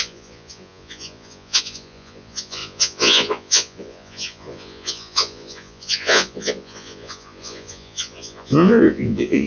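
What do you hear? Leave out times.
Eating shellfish from a seafood boil: shells cracked and picked apart by hand, with chewing. A scatter of sharp cracks and clicks.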